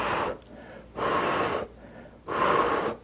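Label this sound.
blowing on food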